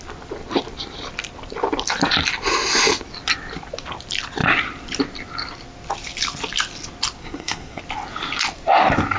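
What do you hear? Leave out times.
Close-miked eating of spicy cold noodles (bibim-myeon) with Korean raw beef.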